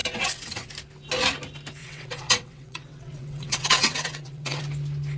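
Metal kitchenware clinking: a spoon and a small metal pot lid knocking against pans and the gas stove grate in a series of short, sharp clicks, busiest about three and a half seconds in. A steady low hum comes up near the end.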